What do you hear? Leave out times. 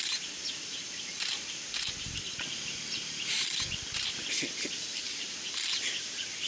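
Forest insects trilling steadily.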